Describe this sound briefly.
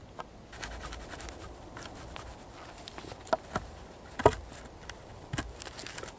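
Knife carving a wooden pole.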